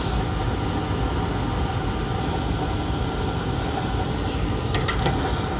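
Hot air rework station blowing a steady hiss of air while desoldering a chip from a laptop board; the hiss changes in tone about half a second in. A few light clicks come near the end.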